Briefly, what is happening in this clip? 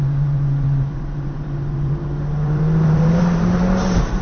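Audi A3 engine and exhaust under repeated acceleration.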